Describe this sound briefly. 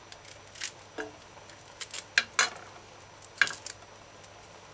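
Light clicks and taps of a knife and cauliflower florets against a stainless steel pan as florets are cut from the head and dropped in. The taps are scattered.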